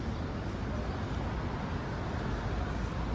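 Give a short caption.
Steady city street traffic noise: a continuous low rumble and hiss of passing vehicles, with no single event standing out.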